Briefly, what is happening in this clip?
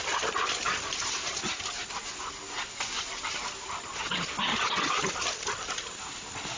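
Dogs playing together, with irregular short bursts of noise and sharp clicks, some louder than others.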